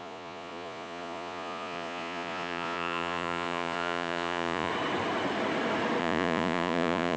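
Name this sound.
tram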